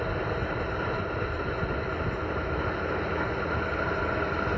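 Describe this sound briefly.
Diesel engine of a 1999 Freightliner FLD120 tandem-axle dump truck idling steadily.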